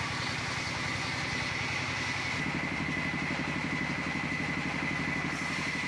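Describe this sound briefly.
Large vertical sawmill band saw running steadily while its blade rips lengthwise through a log, a steady high-pitched whine over the drone of the machine.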